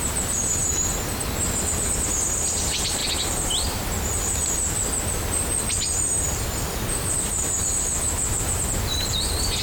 This recording was made using a Zoom H4N, in the woodlands at Embercombe. A fallow deer can be heard 'barking' and moving through the undergrowth. Embercombe is one of the core rewilding sites in Devon Wildland, as well managing the land for nature it is a retreat centre. This recording is part of a series of recordings that will be taken across the landscape, Devon Wildland, to highlight the soundscape that wildlife experience and highlight any potential soundscape barriers that may effect connectivity for wildlife.
England, United Kingdom, 21 July 2022